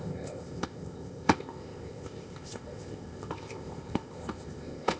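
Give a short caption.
Tennis ball struck by rackets in a long, unbroken baseline rally.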